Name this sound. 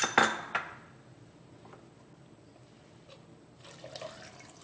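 pouring milk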